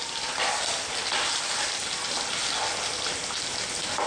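Chickpea curry in tomato sauce sizzling in a stainless-steel pot as it is stirred with a wooden spoon, with a few sharper scrapes of the spoon against the pot.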